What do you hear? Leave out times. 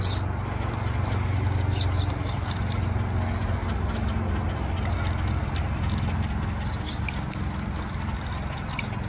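Scale RC rock crawler's electric motor and geared drivetrain running at low speed as it climbs a rock face, a steady low hum.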